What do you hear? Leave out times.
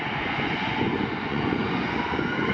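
Airbus A320-214's CFM56 turbofan engines spooling up to takeoff thrust.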